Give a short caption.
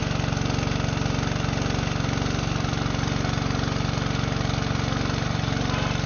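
A small single-cylinder petrol engine driving a spray pump runs steadily.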